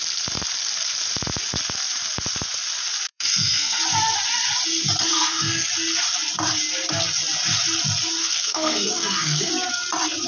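Diced onion and tomato wedges sizzling in hot oil in a wok, while a metal spatula stirs and scrapes against the pan from about three and a half seconds in. The sound drops out for an instant a little after two and a half seconds in.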